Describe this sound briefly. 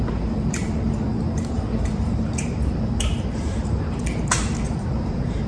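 Wet, squishy sounds of fingers peeling and picking meat from sauce-covered crab and lobster shells, with scattered sharp clicks and cracks of shell, over a steady low hum.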